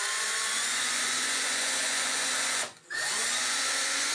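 Cordless drill pre-drilling a pilot hole into the end of a wooden 1x2 plank: the motor whines up to speed and runs steadily for about three seconds, stops briefly, then spins up again and runs for about a second and a half.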